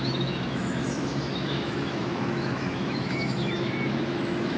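Outdoor background: a steady low hum with birds chirping now and then over it.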